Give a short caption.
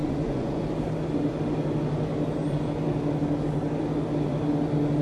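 Steady low mechanical hum, with two level low tones over a dull rumbling noise and a few faint clicks.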